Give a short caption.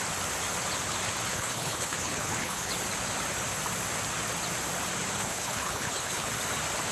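Waterfall: water falling and splashing in a steady, unbroken rush.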